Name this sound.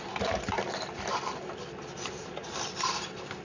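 handling noise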